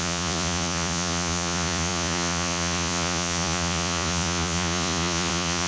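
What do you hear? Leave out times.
Steady rain falling on a metal canopy roof and wet concrete, a continuous hiss.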